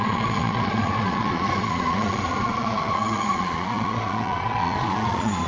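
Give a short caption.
Stunt cars drifting on a paved arena: engines running and tyres squealing in a steady roar.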